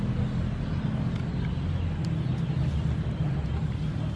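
A motor vehicle's engine running steadily, a low hum with no change in pitch.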